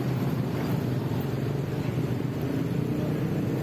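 Road traffic of cars and motorcycles driving past close by, with a steady mix of engine rumble.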